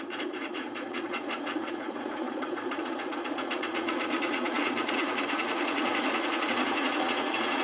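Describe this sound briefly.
Mueller spin dryer's electric motor starting on a replacement capacitor and spinning up: a rapid rattling that quickens and smooths into a steady whirr, growing louder as it gains speed. The motor runs, so the new capacitor works.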